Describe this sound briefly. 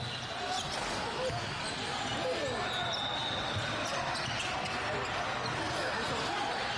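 Live basketball game sounds: a ball dribbling and bouncing on the hardwood floor, sneakers squeaking, and the chatter of players and spectators in the gym.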